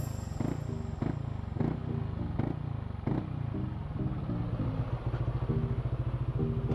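Yamaha Aerox scooter's single-cylinder engine running steadily at rest, a low exhaust note that is soft and not very loud.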